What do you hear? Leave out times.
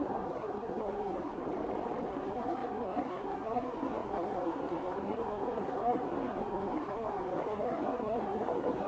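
A car driving at a steady speed: an even, unchanging hum of engine and tyres on the road.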